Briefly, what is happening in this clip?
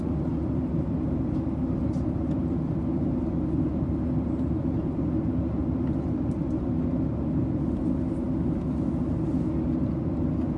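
Steady airport-apron ambience: a constant low rumble with a hum from aircraft engines, unchanging throughout.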